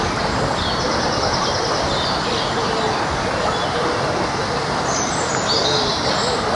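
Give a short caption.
Steady rush of flowing stream water, with small birds giving short high chirps now and then.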